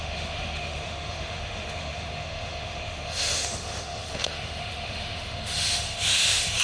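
Diesel locomotive hauling a single coach, a steady low engine rumble with running noise. One sharp click comes about four seconds in, and short bursts of hiss come in the middle and near the end.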